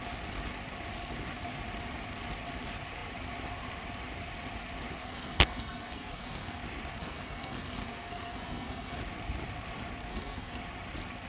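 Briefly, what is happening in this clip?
Steady riding noise from a bicycle on a road climb, recorded by a Garmin VIRB action camera: a constant rush with a faint steady hum, broken by scattered sharp clicks and knocks.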